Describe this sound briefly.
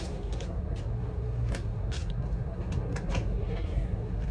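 Footsteps crunching through dry leaves and debris, with irregular crackles and snaps, over a steady low rumble.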